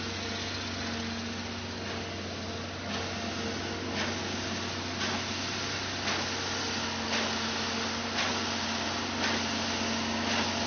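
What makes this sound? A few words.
truck engine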